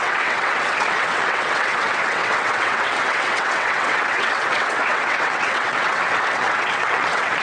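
Congregation applauding: dense, steady clapping.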